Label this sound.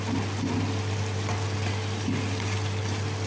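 frying pan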